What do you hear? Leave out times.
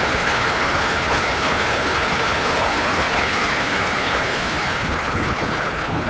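Freight train of covered hopper wagons rolling past close by at speed, a loud steady rush of wheels on rail.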